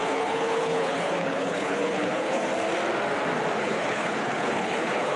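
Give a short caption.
Several demolition derby cars' engines revving at once, their pitches overlapping and sliding up and down without a break.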